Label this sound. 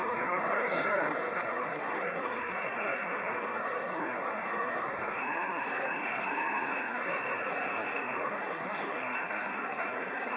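road traffic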